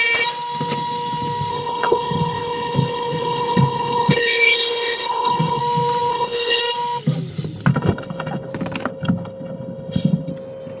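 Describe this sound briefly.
Electric bridge tile saw with a diamond blade cutting a large porcelain tile.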